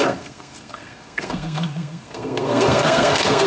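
Janome domestic sewing machine stitching in stop-start bursts under foot-pedal control: it stops just after the start, makes a short slow run about one and a half seconds in, then runs again for the last two seconds, its motor whine rising and falling in pitch with the speed.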